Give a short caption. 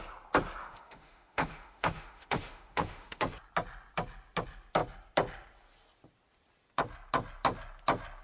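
Hammer nailing together a frame of wooden poles.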